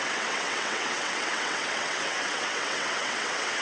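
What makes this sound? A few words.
waterfall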